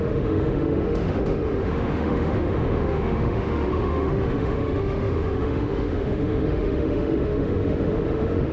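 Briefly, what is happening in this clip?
Onboard sound of a racing go-kart's motor driven flat out, its pitch rising and falling with the throttle.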